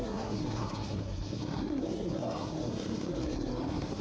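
Ninja 650 motorcycle engine in an off-road go-kart, running under throttle across rough ground. The engine note wavers, dips about one and a half seconds in, then rises and holds.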